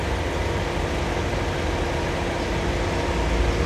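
A car engine idling: a steady low rumble with a faint even hum that does not change.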